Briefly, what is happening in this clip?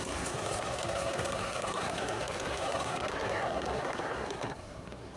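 LGB garden-scale model of a Harz narrow-gauge steam locomotive with its coaches running past close by on brass track: a steady running rattle with scattered clicks of wheels over the rails, growing louder as the train comes near.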